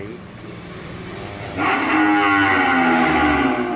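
A young cow mooing: one long moo that starts a little under two seconds in and falls slightly in pitch.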